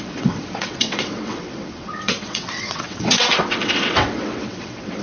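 Small dog's claws clicking and scrabbling on a ceramic tile floor as it moves about, in irregular sharp clicks with a louder flurry about three seconds in.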